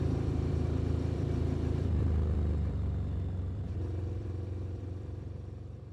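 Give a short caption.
Honda NC750X's parallel-twin engine running under way.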